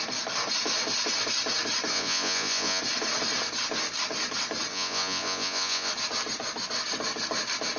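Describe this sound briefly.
Steel chisel bevel held in a honing jig being scrubbed back and forth on a DMT diamond sharpening stone in quick, steady strokes, grinding the bevel flat to a clean facet.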